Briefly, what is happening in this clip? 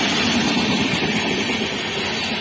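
Indian Railways express train's passenger coaches passing close by at high speed: a loud, continuous rushing rumble of wheels on the rails that swells and eases a few times.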